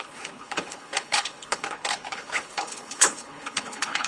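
Light, irregular clicks and taps of a motorcycle's plastic side panel being worked loose by hand, with one sharper click about three seconds in.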